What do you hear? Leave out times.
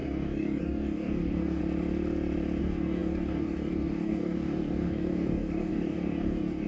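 Dual-sport dirt bike engine running steadily under way.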